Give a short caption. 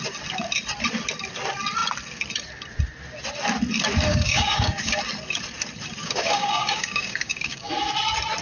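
Dry sand-cement blocks crunching and crumbling in the hands, with gritty sand pouring and pattering into a clay pot in uneven, crackly bursts, heaviest in two spells.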